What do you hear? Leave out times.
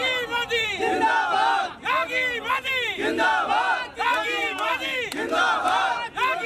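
A group of men chanting slogans loudly in unison, one shouted phrase after another in a steady call-and-chant rhythm.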